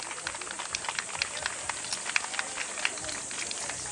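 Scattered, irregular sharp claps and clacks, several each second, over a faint murmur of voices.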